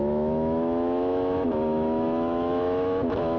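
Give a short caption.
Aprilia RSV4 V4 superbike engine at racing speed: its note falls briefly.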